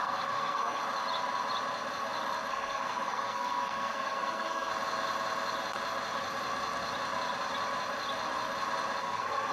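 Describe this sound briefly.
1/14-scale CAT 330F full-hydraulic RC excavator at work, its hydraulic pump whining steadily with small shifts in pitch as the arm and bucket move.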